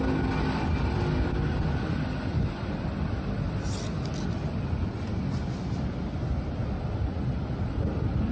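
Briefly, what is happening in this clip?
City street traffic: cars passing on a wet road, with wind rumbling on the microphone.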